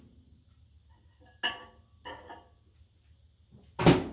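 Kitchen handling sounds as a glass bowl of melted butter is fetched from the microwave: two light knocks and clinks, then a sharper, louder knock about four seconds in.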